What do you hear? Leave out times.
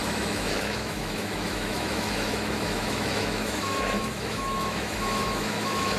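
Single-shaft, low-speed, high-torque shredder grinding palm trunks into fibre, a steady machine drone under the noise of wood being torn.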